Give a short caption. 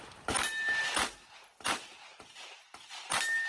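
Glock 26L 9mm pistol firing in fast strings of shots, with short metallic rings after some hits that are typical of steel targets.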